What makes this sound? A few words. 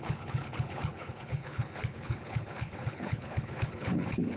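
engine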